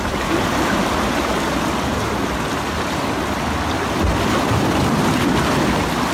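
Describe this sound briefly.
Seawater surging and swirling between shoreline rocks: a steady rushing wash.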